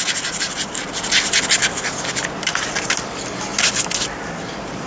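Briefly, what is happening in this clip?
Paint brush dry-brushing a plastic miniature: quick, scratchy strokes of the bristles scrubbing over the model's raised scales and wiping off on paper.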